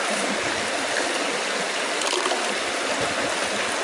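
Small brook flowing steadily, with one short crackle about two seconds in.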